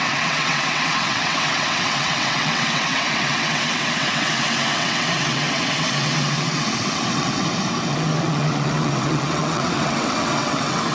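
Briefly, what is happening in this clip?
Airbus A319's twin CFM56 turbofan engines at taxi power.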